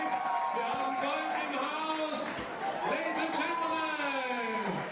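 A crowd singing and cheering together. Many voices hold long, drawn-out notes that glide up and down and overlap.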